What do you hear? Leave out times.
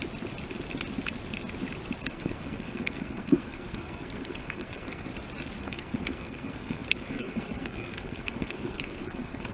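Underwater coral-reef ambience.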